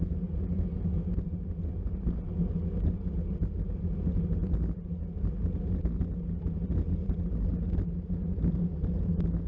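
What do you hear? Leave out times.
Steady wind rush over the microphone and low road rumble from a bicycle moving at speed in a criterium race.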